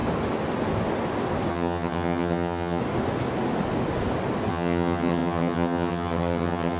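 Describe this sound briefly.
River water flowing, a steady, even rush.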